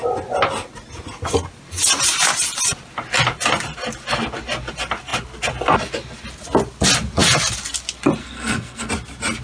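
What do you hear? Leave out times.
Metal hand plane shaving wood.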